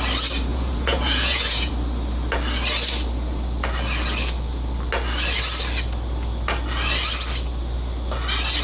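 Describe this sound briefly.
Steel chef's knife blade being stroked across a sharpening stone to sharpen its edge.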